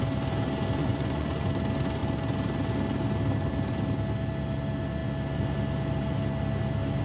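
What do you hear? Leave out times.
Helicopter in flight heard from inside the cabin: a loud, steady drone of the rotor and turbine with a constant whine over it.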